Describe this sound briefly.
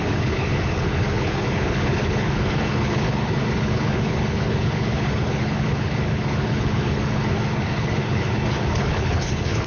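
Cabin noise of a Solaris Urbino 12 IV city bus underway: the steady low drone of its DAF MX11 six-cylinder diesel and the road, with a faint steady high whine throughout.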